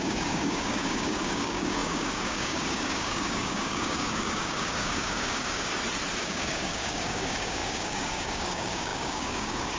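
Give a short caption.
Howling wind.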